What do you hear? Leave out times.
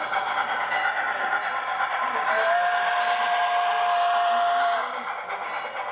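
Steam-whistle sound from an HO-scale model Santa Fe 4-8-4 steam locomotive: two long steady blasts.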